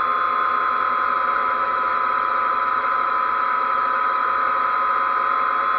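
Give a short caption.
XK X380 quadcopter's motors and propellers whining steadily in flight. The pitch is high and holds nearly level, wavering slightly.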